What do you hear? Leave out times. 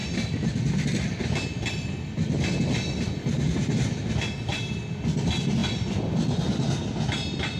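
Passenger coaches of the 15104 Gorakhpur Intercity Express passing at speed close by, their wheels clattering over rail joints in a steady, repeating rhythm.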